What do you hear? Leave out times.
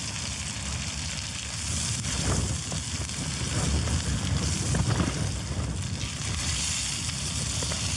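Storm wind gusting and buffeting a tent.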